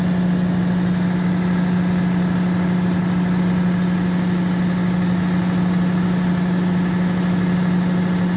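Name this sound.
generator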